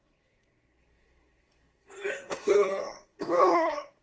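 A man loudly clearing his throat with a hacking cough, in two bursts starting about two seconds in.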